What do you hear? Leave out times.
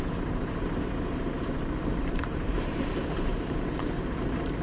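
Mercedes-Benz Citaro G C2 articulated bus engine idling steadily, with a few sharp clicks now and then.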